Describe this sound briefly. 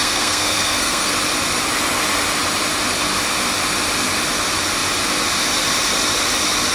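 JBC hot-air rework station blowing a steady hiss of air at about 300 °C onto a circuit board, heating the solder to desolder a charging connector.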